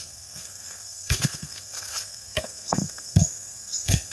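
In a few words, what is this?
wood chopping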